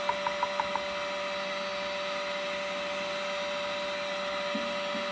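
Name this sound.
heat gun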